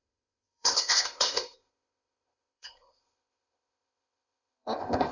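A spoon and bowl clinking in a few short clattering bursts, one about a second in and another near the end, with a single faint tick between them.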